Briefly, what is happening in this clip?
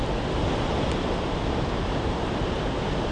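Steady rush of mountain stream water.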